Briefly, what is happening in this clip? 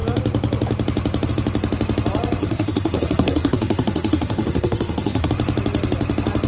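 Royal Enfield motorcycle engine idling steadily.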